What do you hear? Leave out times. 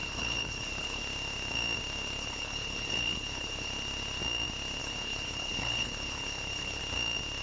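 Cockpit noise of a Cessna 162 Skycatcher in flight: its Continental O-200 engine and propeller running steadily.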